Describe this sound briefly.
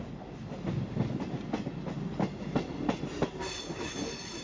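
A train rolling slowly over station tracks and switches, heard from on board: a steady rumble with irregular clacks as the wheels cross rail joints and points.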